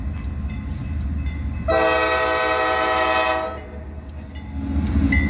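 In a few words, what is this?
train horn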